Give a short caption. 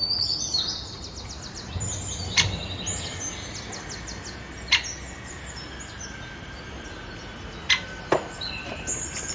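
Birds chirping and trilling in the background, with scattered sharp clinks of a metal spoon and knife against the clay tagine dish.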